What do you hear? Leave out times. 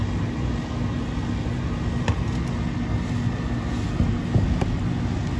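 Steady low background hum, with scattered light taps and crinkles as cling film is smoothed over a stainless steel pan.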